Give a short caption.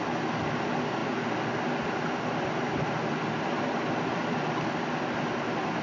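Steady, even background noise, a constant rush with a faint low hum and no distinct events.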